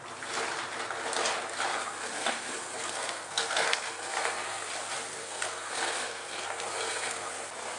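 Thumler's Tumbler Model B rotary tumbler running with a wet load of fired brass cases and ceramic media in water and detergent: a continuous churning, sloshing rattle over a steady motor hum. One sharp click right at the start.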